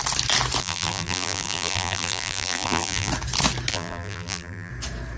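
Foil wrapper of a Prizm football trading card pack being torn open and crinkled by hand, a dense crackling that stops about three and a half seconds in, leaving a couple of faint clicks.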